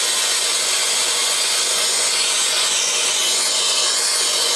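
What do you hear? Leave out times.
Gas brazing torch heating a copper line joint for silver soldering. Gas hisses softly.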